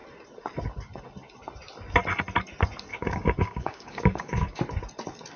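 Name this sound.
dog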